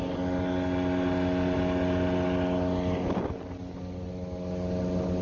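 Mercury 50 hp outboard with a water-jet unit running steadily at cruising speed, planing an inflatable boat loaded to just over a tonne, with water rushing along the hull. The engine's pitch holds steady; there is a short rush about three seconds in, after which it runs a little quieter for a second or so.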